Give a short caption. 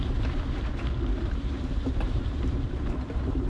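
Wind blowing on the microphone: a steady low rushing noise.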